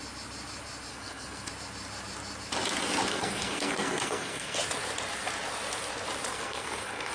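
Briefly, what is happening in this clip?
Model Hornby Jouef 141 TA steam tank locomotive running with a freight train on a model railway: a steady electric motor whir with wheels clicking over rail joints.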